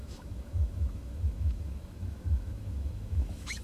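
Wind buffeting the microphone: an uneven low rumble that swells and dips in gusts, with a brief high sound near the end.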